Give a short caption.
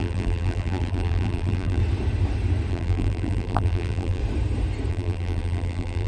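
Double-stack container freight train rolling past, its well cars' wheels on the rails making a steady low rumble.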